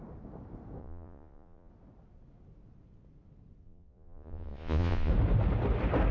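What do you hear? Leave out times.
Thunder from a lightning strike.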